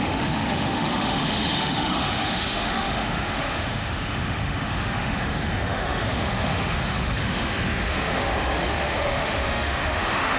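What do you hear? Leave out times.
Boeing 787 jet engines on a landing: a moderate rush on the approach grows into a loud, steady rush as the airliner touches down and rolls out along the runway.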